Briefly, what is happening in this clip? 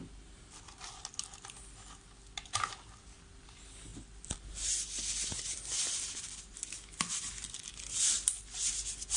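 Rustling and scraping kitchen handling noises with several sharp knocks, from whole tulingan fish and ingredients being arranged in a cooking pot.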